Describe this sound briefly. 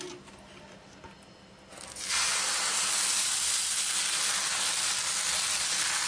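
Uttapam batter sizzling on a hot tawa as it is ladled on and spread.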